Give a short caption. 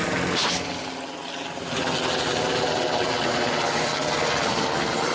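A motorboat's engine running steadily, with wind and water rushing past, over several cut-together clips. In the last clip a helicopter flies overhead.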